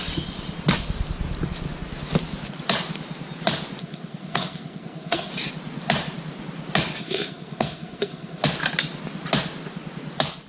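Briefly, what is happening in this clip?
Hatchet chopping sticks of firewood.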